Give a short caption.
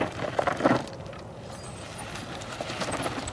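Loose gravel and dirt crunching in short, irregular bursts under the tyres of a BMW R1250GS Adventure as it creeps down a steep, loose slope, with a low steady hum underneath.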